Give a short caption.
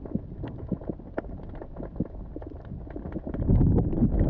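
Muffled underwater sound from a camera held below the surface: a low rumble of moving water with scattered clicks and crackles throughout.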